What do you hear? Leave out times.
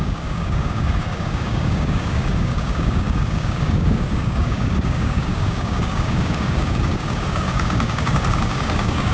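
Steady rumble of wind on the microphone and heavy surf breaking, with an outrigger fishing boat's engine running underneath as the boat pushes through the waves.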